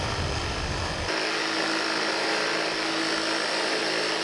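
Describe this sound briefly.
A 3D-printed two-impeller water jet running under electric motor power: a steady mechanical whine over a rushing noise.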